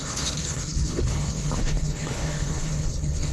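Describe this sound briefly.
Baitcasting rod and reel being handled and wound while fishing from a boat.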